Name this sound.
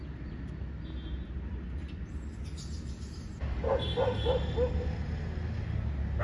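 dog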